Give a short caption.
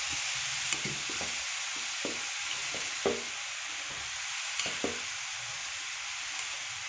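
Mung bean sprouts and sweet potato sizzling steadily in a hot pan while being stir-fried with a spatula, which scrapes and knocks against the pan now and then.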